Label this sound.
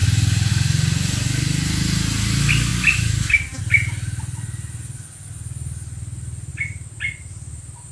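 engine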